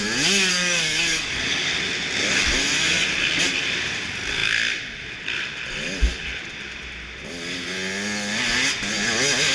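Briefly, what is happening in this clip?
Dirt bike engine revving, its pitch climbing and dropping again and again as the throttle is opened and closed, over a steady rush of wind and track noise. A few short low thumps.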